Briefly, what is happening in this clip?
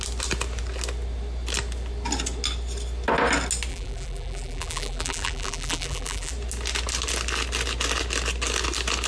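A small plastic topping packet being torn open and crinkled.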